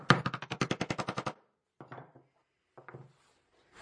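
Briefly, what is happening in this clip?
Sharp knocks on a wooden block at the workbench.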